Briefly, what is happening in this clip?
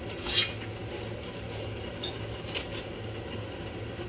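Metal ladle clinking and knocking against stainless steel pots now and then as chicken pieces in sauce are spooned from one pot into another, paper-lined one, over a steady low hum.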